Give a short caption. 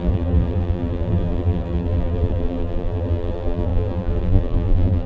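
BMW R1250 GS Adventure motorcycle riding steadily uphill: its boxer-twin engine running under a constant rush of wind on the handlebar-mounted microphone.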